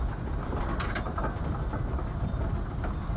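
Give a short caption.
Small 0-4-0T saddle-tank steam train running, a steady rumble with irregular clicks and knocks from the wheels and cars.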